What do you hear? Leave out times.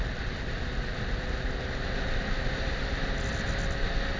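Yamaha XJ6 Diversion's 600 cc inline-four engine running on the move, a steady low drone with its pitch rising gently a few times, under a constant rush of wind and road noise on the bike-mounted camera.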